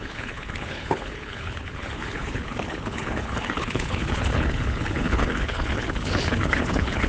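Mountain bike tyres rolling over a gravel track and then rough dirt singletrack, a dense crunch and patter with many small rattles from the bike, over a low wind rumble on the camera microphone. It grows steadily louder as the bike picks up speed.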